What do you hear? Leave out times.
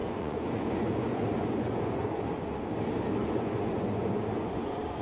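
Kintetsu electric train running, heard from inside the passenger car: a steady, loud rumble of wheels on rail that holds without break.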